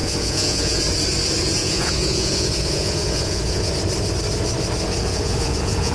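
Mercedes-Benz ML 250 BlueTEC's four-cylinder diesel engine idling steadily, with an even high hiss over it.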